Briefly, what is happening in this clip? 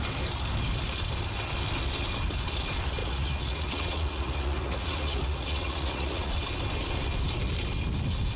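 A BMX rolling fast down a dry dirt trail: tyre rumble and the bike rattling over bumps and loose stones in many small ticks, under steady wind rush on the camera microphone.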